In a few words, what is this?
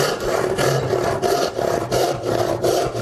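hand saw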